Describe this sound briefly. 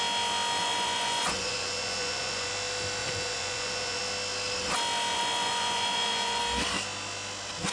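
Hydraulic press pump and motor running with a steady whine that shifts in pitch in several sudden steps as the ram rises and comes back down; the later steps mirror the earlier ones.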